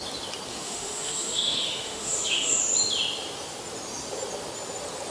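Outdoor forest ambience: a steady background hiss with a few high songbird calls in the middle, some of them sliding down in pitch. It starts and stops abruptly.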